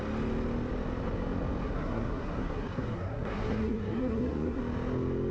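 Ducati DesertX Rally's 937 cc Testastretta V-twin pulling hard under acceleration, heard from the rider's seat over wind noise. About three and a half seconds in the revs dip briefly, then climb again.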